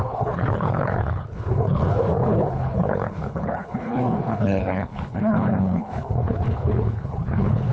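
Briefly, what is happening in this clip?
Male lions fighting.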